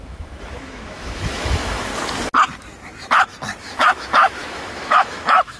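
Small Maltese dog barking: six short, sharp barks starting about two and a half seconds in, the later ones in quick pairs. Small waves wash on the shore in the first half.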